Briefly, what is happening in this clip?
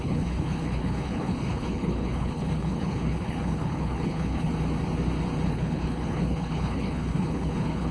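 Cabin sound of a Mercedes-Benz O500 UA articulated city bus in normal driving: its OM457LA straight-six diesel engine and ZF Ecomat automatic driveline running under way, a steady low hum with road noise.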